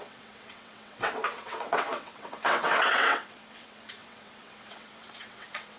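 Small metal hardware and hand tools clinking and rattling as they are picked up and handled on a desk, a run of clatter loudest about three seconds in, followed by a couple of single clicks.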